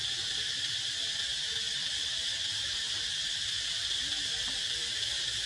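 Steady high-pitched buzzing of an insect chorus, even and unbroken throughout.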